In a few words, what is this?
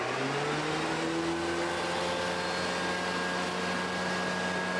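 table saw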